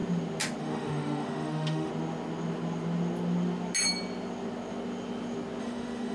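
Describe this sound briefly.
Small metal parts and a screwdriver clicking against a mower carburetor while its screws are taken out: a few sharp clicks.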